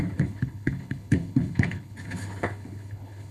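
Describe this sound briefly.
A loaf of bread being squeezed and turned in the hand: a quick run of soft crackles and taps from the crust and fingers.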